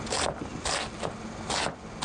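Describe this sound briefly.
Kitchen utensils knocking on a wooden board and cookware in quick, irregular runs of sharp taps, over a steady low hum.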